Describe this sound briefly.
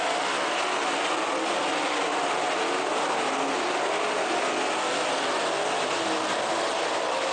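A pack of 360 winged sprint cars racing, their V8 engines loud and continuous. Many engine notes overlap, rising and falling as the cars get on and off the throttle and pass by.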